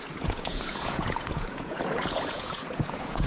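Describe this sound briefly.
Shallow river current running over stones, with scattered small knocks and clicks and occasional gusts of wind on the microphone.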